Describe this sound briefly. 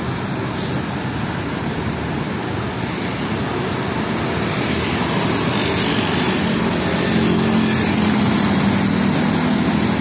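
Road traffic beside a queue of tour buses: engines running, with motorcycles and a car passing close.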